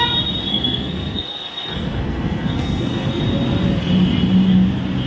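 Busy road traffic running past, a dense steady rumble of engines and tyres. A vehicle horn ends just after the start, and a lower, horn-like tone sounds for about a second near the end.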